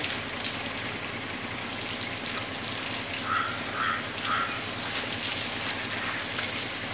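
Water from a hose running and splashing steadily onto a wet concrete floor and into a bucket.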